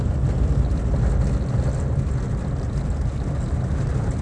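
Toyota Land Cruiser BJ73's 3B four-cylinder diesel engine running steadily under way, with tyres rolling on a gravel track.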